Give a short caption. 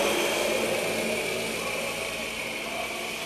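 Toy coaxial RC electric helicopter in flight, its two main motors and tail motor driving the rotors with a steady high whine.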